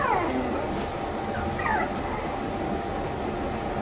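Toy poodle puppy whimpering: two short calls that fall in pitch, one at the start and a shorter one about two seconds in.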